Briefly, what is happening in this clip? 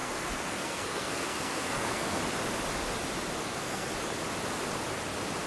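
Sea waves breaking and washing up a sandy beach among rocks.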